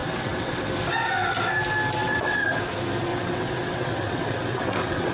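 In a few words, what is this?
rooster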